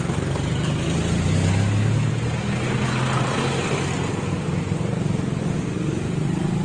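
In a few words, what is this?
motorcycle engine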